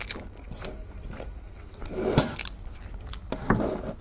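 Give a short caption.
Close-up mouth sounds of eating tandoori roti dipped in daal makhni.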